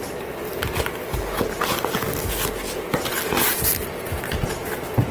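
Handling noise of a sneaker as its insole is worked out: rustling and scattered small clicks and knocks, with a louder rustle about three and a half seconds in and a sharp knock near the end.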